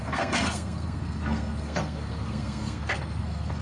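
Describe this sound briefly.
BEIYI excavator-mounted hydraulic vibro plate compactor vibrating against gravel, over the excavator's running engine.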